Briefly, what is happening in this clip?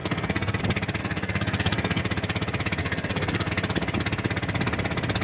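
Small wooden fishing boat's engine running steadily under way, a fast, even chatter of firing strokes.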